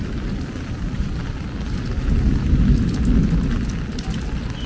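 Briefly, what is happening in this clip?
Heavy rain pouring down, heard mostly as a deep, uneven rumble that swells and eases, with a few faint taps of drops on top.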